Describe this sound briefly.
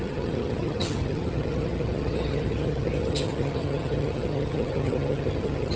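Cummins L9 diesel of a 2022 New Flyer XD40 bus, heard from inside the cabin, with an Allison automatic transmission. The engine drone is steady, rises and falls in pitch in places, and has a low road rumble under it.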